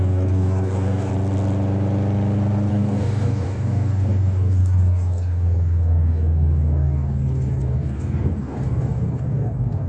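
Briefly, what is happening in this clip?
Straight-piped Subaru Impreza WRX's turbocharged flat-four engine rumbling through its open exhaust, heard from inside the cabin while cruising.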